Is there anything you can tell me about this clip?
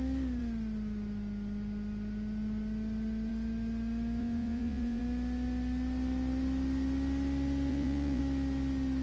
Sound effects > Other mechanisms, engines, machines
Personal battery powered fan - 2
Subject : A small personal usb c battery powered fan. 4 Bladed about 5cm blade to blade. Date YMD : 2025 July 23 Early morning. Location : France indoors. Sennheiser MKE600 with stock windcover P48, no filter. Weather : Processing : Trimmed and normalised in Audacity.